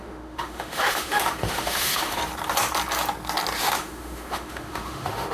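Eggs and egg cartons being handled on a kitchen counter: a quick run of light clicks, taps and rustles for about four and a half seconds, then softer handling, over a steady hum.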